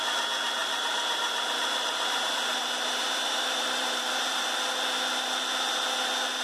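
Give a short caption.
1965-built belt sander with a 100 V brushed motor, switched on and off repeatedly, its whine rising and falling as it spins up and coasts down, with several short cutouts.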